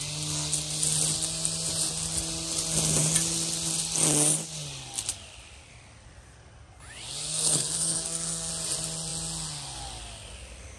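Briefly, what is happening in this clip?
EGO Power+ battery string trimmer running in three bursts, its motor whining steadily and the line whirring through weeds and grass, with scattered ticks.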